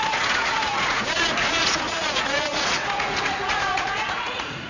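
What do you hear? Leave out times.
A basketball bouncing on a hardwood gym floor during play, with players and spectators calling out in the echoing hall.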